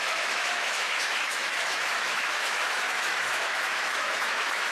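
Crowd applauding steadily, greeting a confirmed rocket stage separation.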